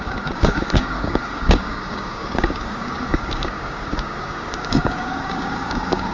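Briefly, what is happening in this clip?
Rental go-kart's motor heard from onboard, its whine rising and falling in pitch as the kart speeds up on straights and slows for corners.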